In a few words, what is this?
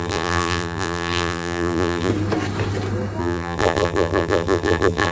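whisk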